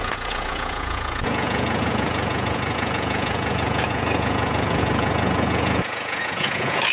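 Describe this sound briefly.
A car tyre rolling slowly over food items and crushing them in a series of short takes.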